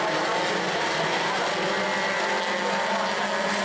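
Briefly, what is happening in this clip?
A pack of Bomber-class stock cars racing around an asphalt oval, several engines running together, their pitch rising and falling as the cars pass.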